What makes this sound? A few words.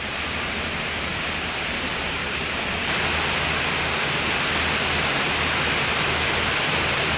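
water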